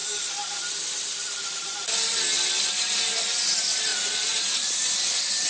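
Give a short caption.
Handheld electric sander with a round sanding pad running against pallet wood: a steady high motor whine whose pitch wavers slightly as it is pressed onto the boards.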